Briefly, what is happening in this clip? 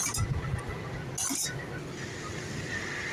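Metal spoon clinking and scraping against a stainless steel bowl while stirring coconut milk.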